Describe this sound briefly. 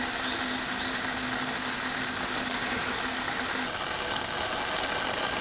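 A steady low mechanical hum with a constant tone, over a background haze that shifts abruptly a few times.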